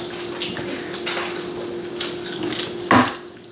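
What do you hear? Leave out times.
Mealtime table sounds: a plastic fork tapping and scraping in plastic takeout containers.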